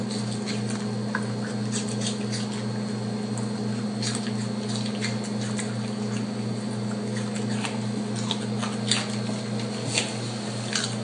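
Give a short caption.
Yorkshire terrier chewing small pieces of raw carrot and apple, taking them one at a time from the cups of a plastic ice cube tray: scattered soft crunches and clicks, spaced out as she chews each piece slowly rather than gulping. A steady low hum runs underneath.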